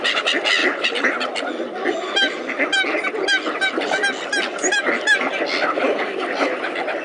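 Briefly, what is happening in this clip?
A mixed flock of mallards and gulls calling all at once, a dense, continuous clamour of quacks, honking calls and cries.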